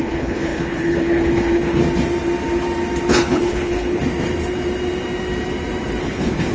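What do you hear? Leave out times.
Hankyu 7000 series electric train car heard from above its bogie while accelerating: the traction motors and gears whine, several tones rising slowly in pitch as the train gathers speed. Wheels clack over rail joints throughout. This car is very loud compared with others of its class.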